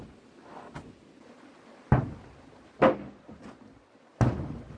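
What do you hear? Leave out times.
Repeated hand-tool blows of house-building work.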